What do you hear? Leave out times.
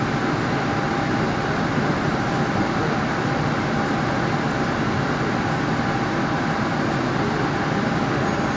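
MBTA Green Line light-rail car running between stops, heard from inside the car.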